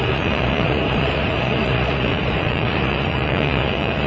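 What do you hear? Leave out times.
Steady background hiss with a low hum; no distinct sounds stand out.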